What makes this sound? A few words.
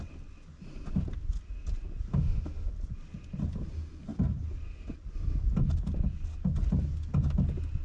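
footsteps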